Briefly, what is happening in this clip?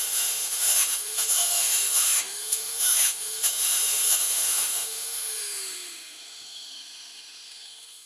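A few knocks and clicks.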